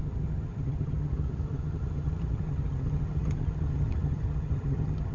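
Car being driven: a steady low rumble of road and engine noise heard from inside the cabin.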